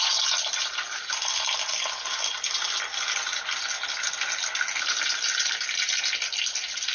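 A thin stream of water pouring steadily into a mug, stopping abruptly near the end.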